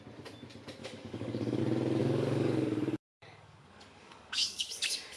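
A motor vehicle engine running with a steady hum that grows louder about one and a half seconds in, cut off abruptly a little past the halfway point. After it comes a run of high, sharp chirping animal calls near the end.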